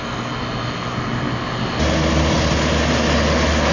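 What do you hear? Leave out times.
Intercity buses driving past on a highway, diesel engines running over tyre and road noise, with horns sounding. The sound changes abruptly several times as one passing bus gives way to the next.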